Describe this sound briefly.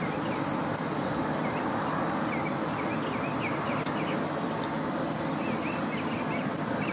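Grooming scissors trimming a small dog's coat, a few faint snips scattered through, over steady outdoor background noise with small birds chirping now and then.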